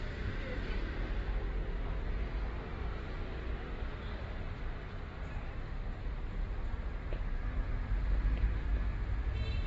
Hankou Road, Shanghai - In the corner of the road
In the corner of the road, The crowd, Bicycle brake sound, Traffic Sound, Binaural recording, Zoom H6+ Soundman OKM II
Shanghai, China, 25 November 2013